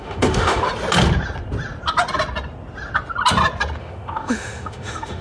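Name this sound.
turkey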